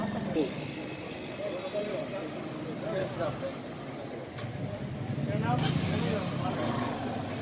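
Street sound of motorcycle engines running at low revs, mixed with people talking.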